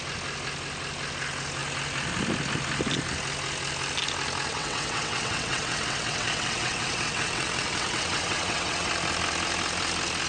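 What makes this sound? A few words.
diesel engine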